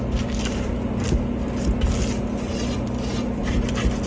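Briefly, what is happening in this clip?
Hand kneading sticky bread dough in a stainless steel bowl: soft squishing and scraping, with scattered sharp clinks against the metal bowl.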